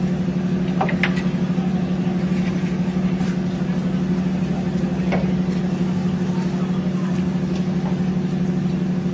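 A steady, low engine drone with a constant pitch, and a few faint clicks over it.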